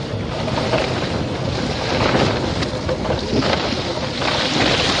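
E-bike tyres running through floodwater on a trail, a steady wash of splashing and spray mixed with wind on the microphone. The hiss grows brighter toward the end.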